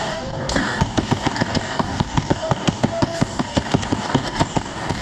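Airsoft gun firing a rapid string of shots, about five a second, starting about half a second in and continuing without a break. A brief rush of noise comes before it.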